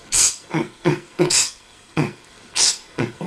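Mouth beatboxing: a beat of short, low vocal kick sounds with a hissing snare sound about every second and a bit.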